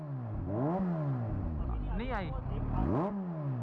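Kawasaki H2 SX's supercharged inline-four engine free-revved while standing, with four quick throttle blips about a second apart, each rising sharply and falling away.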